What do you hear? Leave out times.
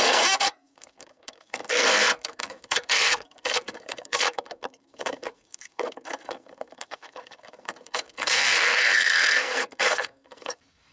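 A 64 mm cobalt hole saw on a Stanley 18-volt cordless drill cuts through a van floor of wood and metal. It runs in bursts.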